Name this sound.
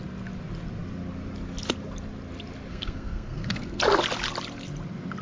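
water splash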